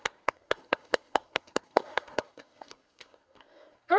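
A person clapping their hands quickly and evenly, about five claps a second for roughly two and a half seconds, then a few softer claps trailing off. The claps are a hurry-up signal to get children moving.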